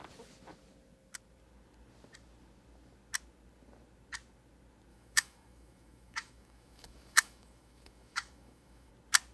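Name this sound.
clock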